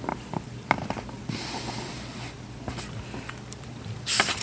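Pages of a hardcover picture book being handled and turned: a few faint clicks, a soft paper rustle, and a short louder rustle near the end.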